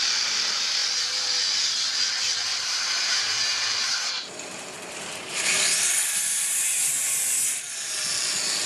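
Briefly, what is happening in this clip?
Electric angle grinder with a thin disc cutting into a steel rail, a steady high whine and hiss.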